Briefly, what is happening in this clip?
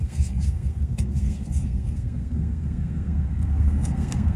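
Soft scratching and rustling of yarn being worked with a crochet hook and fingers.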